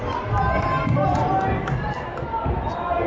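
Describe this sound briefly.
Basketball bouncing on a hardwood gym floor, a few irregular thumps, with voices chattering in the background.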